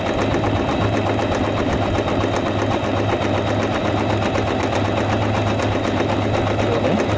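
Singer 8280 electric sewing machine running steadily, the needle stitching rapidly and continuously through folded fabric over a low, even motor hum.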